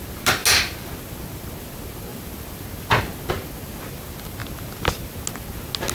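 Calico cat clawing and biting at a deflated rubber balloon on a bedspread: scattered short scrapes and rustles, then a quick run of sharp clicks near the end.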